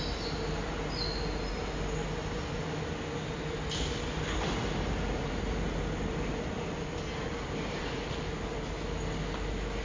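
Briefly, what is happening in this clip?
SMRT C151B metro train pulling into the station: its motor whine falls in pitch as it brakes.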